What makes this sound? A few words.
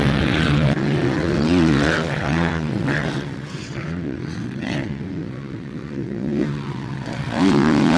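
dirt bike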